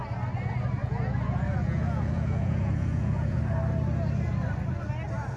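Motorcycle engine revving hard in a burnout on a dirt pit, a steady low rumble that builds about half a second in and eases off near the end, with crowd chatter over it.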